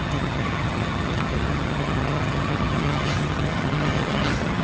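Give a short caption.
ÖBB Railjet Xpress train pulling out of the station, its running noise growing steadily louder as it gathers speed.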